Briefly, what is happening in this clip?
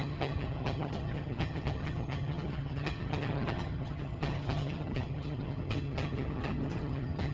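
Sri Lanka Railways passenger train running along the track: a steady rumble with frequent clicking of the wheels on the rails.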